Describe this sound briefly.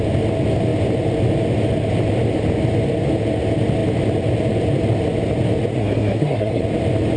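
Single-engine light aircraft in flight: the piston engine and propeller run at a steady cruise setting, with airflow noise and no change in pitch.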